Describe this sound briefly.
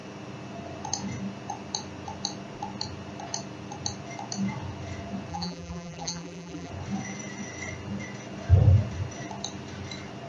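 Computer mouse clicking, faint and irregular.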